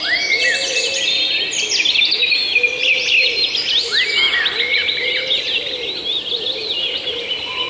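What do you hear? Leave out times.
Many birds chirping and twittering at once, a dense run of quick, high, overlapping notes.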